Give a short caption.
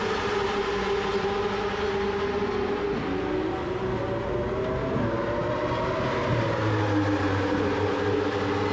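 Yamaha YZF-R1 superbike's inline-four engine running on its paddock stands, held at raised revs, its pitch drifting slowly up and down.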